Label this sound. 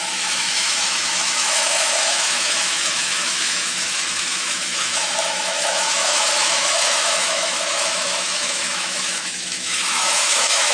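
sizzling batter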